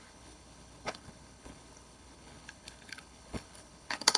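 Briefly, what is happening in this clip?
Small handling sounds of craft materials on a work table: a single click, a few faint ticks.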